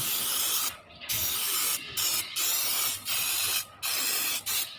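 Aerosol cleaner can spraying in about six loud hissing bursts of half a second to a second each, with short breaks between them.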